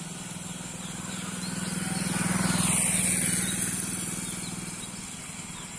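A motor vehicle's engine passing by, growing louder to a peak about halfway through and then fading away.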